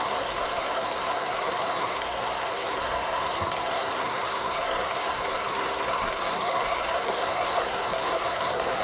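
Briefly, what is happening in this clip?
Film projector running.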